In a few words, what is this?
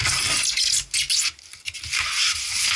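foam box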